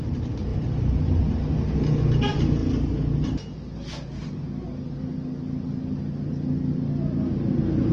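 A motor vehicle's engine running nearby: a low, steady rumble that drops off suddenly about three seconds in and builds again toward the end, with a few faint clicks in between.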